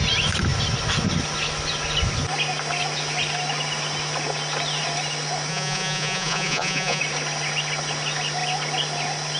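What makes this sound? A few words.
birds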